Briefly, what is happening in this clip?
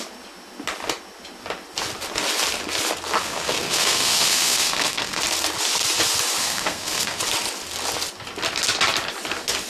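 Plastic mailing bag rustling and crinkling as a parcel is opened by hand and its contents are slid out.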